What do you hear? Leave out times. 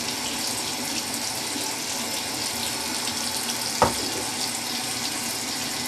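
Bathroom sink tap running steadily into the basin.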